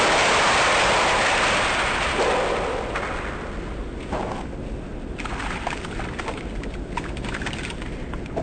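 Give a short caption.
Test water streaming in around a manhole frame and falling down inside the concrete manhole shaft, a steady loud splashing.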